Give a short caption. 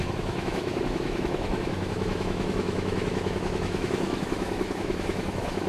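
A passenger train running along the track, with a steady, loud wheel-and-rail noise.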